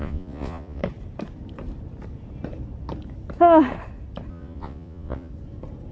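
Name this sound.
footsteps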